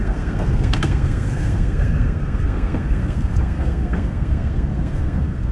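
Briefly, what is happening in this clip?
Town street ambience.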